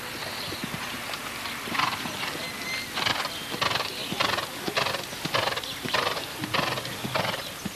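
Show-jumping horse cantering on a sand arena: faint, rhythmic strides, a little under two a second, with a beat that becomes clear about one and a half seconds in.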